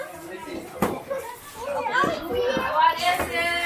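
Indistinct voices of children and adults talking and exclaiming, louder and higher in the second half, with a sharp tap about a second in.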